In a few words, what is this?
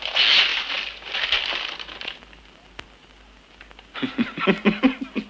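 typewriter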